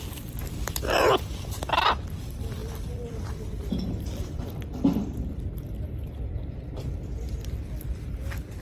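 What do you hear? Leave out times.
Blue-and-gold macaws cracking almond and walnut shells with their beaks and chewing the nuts: scattered sharp cracks and crunches.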